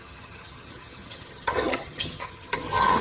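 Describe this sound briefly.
A spoon stirring and scraping around a stainless steel pot in repeated short strokes while onions and kimchi fry, with faint sizzling underneath.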